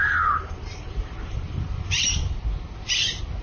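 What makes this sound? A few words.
parakeet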